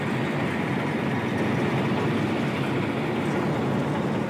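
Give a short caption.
Tractor-driven rice mill running: a steady, dense mechanical din of spinning belts, pulleys and shaking machinery, with the New Holland 3630 tractor's engine underneath.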